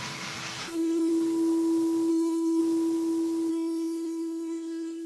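A meditation bell ringing out in one faint, steady tone that grows louder about a second in and then slowly fades, marking the close of the meditation.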